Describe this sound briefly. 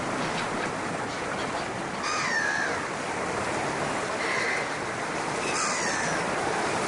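Surf washing steadily over shoreline rocks, with a few short bird calls above it.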